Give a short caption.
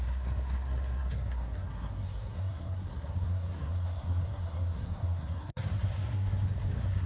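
A WWII American tank destroyer's engine running as the vehicle drives.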